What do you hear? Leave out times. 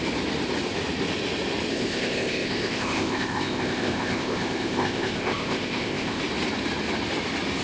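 CSX freight train's cars rolling steadily past: a continuous rumble of steel wheels on rail, with the clickety-clack of wheels over rail joints.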